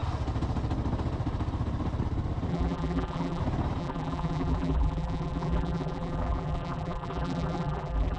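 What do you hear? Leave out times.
Honda motorcycle engine running as the bike is ridden, a steady low drone.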